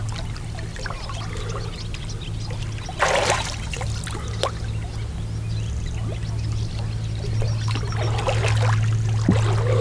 Nötö - Evening swim on Nötö
Going for a swim on the 21st of June 2021 just after 7pm just below the windmill on Nötö, in the Finnish archipelago.
21 June, 19:16